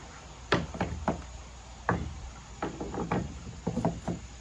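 About ten light, irregular knocks and clacks as a strap is threaded through the carry handles of a plastic fishing kayak, with the handles and strap tapping against the hull.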